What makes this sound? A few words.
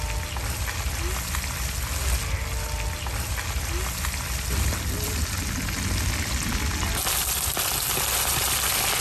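frying fish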